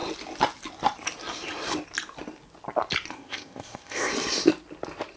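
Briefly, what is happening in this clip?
Close-miked chewing and crunching of big spoonfuls of bibimbap made with crunchy radish salad and bean sprouts, in irregular bites with occasional short clicks of a metal spoon.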